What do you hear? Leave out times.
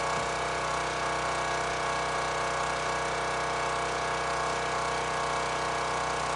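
Small gas engine of a hydraulic log splitter running steadily.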